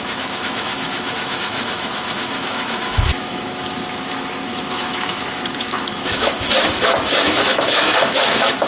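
Dry flour being worked in a glass mixing bowl: faint kitchen hiss with one soft knock, then near the end a run of quick scratchy rubbing strokes, about four a second for two to three seconds.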